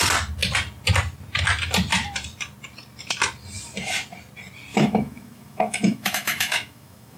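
Computer keyboard typing: irregular keystrokes in short clusters separated by pauses.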